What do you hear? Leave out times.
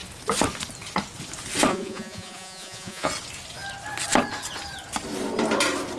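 A knife chopping onion and bok choy on a wooden chopping board, with clinks of a steel tray, heard as scattered sharp knocks at an uneven pace.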